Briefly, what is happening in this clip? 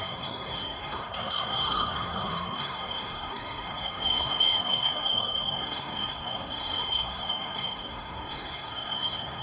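Several cowbells on grazing cattle clanking and ringing continuously, their tones overlapping.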